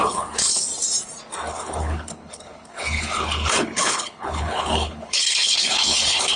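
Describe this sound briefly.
CNC rebar straightening and bending machine working steel rebar.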